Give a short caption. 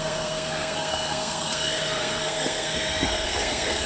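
Dirt bike engine running steadily, a single held note, with a few sharp knocks scattered through it.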